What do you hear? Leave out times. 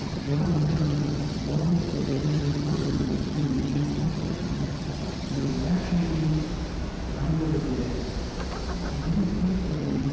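Loud, steady rumble of wind buffeting the camcorder's microphone, with muffled voices talking underneath.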